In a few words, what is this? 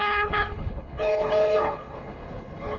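diesel locomotive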